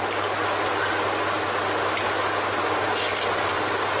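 A hand mixing rice on a steel plate and eating, heard as faint soft clicks, a small cluster about three seconds in, over a steady hiss and low hum.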